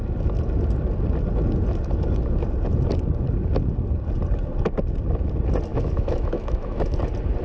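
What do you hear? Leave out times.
Recumbent trike rolling along a paved path: a steady low rumble of wind on the bike-mounted microphone and tyre noise, with scattered small clicks and rattles from bumps in the pavement.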